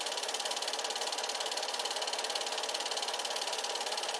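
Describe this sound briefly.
8mm film projector running steadily, its mechanism making an even, unbroken mechanical noise.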